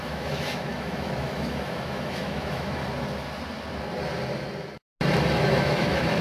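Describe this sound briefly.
A steady low rumble.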